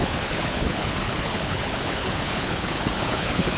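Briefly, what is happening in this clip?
Muddy flash-flood torrent rushing past in a steady, unbroken noise.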